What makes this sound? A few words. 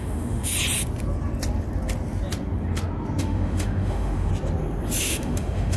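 spray can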